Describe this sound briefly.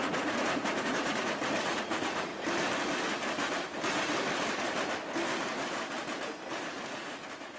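Norfolk Southern freight train of covered hoppers passing close by, its steel wheels clicking rapidly over the rail joints.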